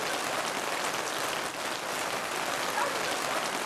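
Rain falling on the plastic-film cover of a hoop house: a steady, even patter with faint ticks of single drops.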